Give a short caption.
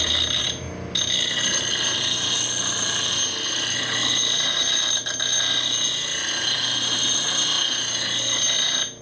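Bench grinder with a 100-grit aluminium oxide wheel grinding the bevel of a short-handled adze: a steady high-pitched grinding hiss over the motor's whine.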